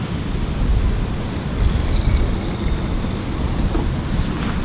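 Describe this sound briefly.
Ocean surf and wind noise on the microphone, a steady rush heaviest in the low end.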